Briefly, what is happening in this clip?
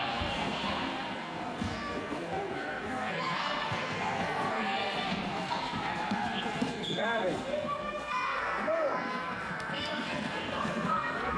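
A soccer ball being kicked and bouncing on a gym's hardwood floor, with repeated thuds ringing in the large hall, over the steady chatter and calls of children and spectators.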